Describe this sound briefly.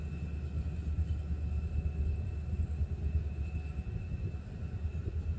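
DSB ME-class diesel locomotive's EMD 16-645 two-stroke V16 engine running with a deep, steady rumble that gradually fades as the train moves off.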